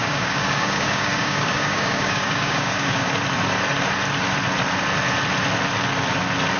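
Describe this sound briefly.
Small nose-mounted propeller engine of a home-built ultralight airplane idling steadily on the ground, its propeller turning.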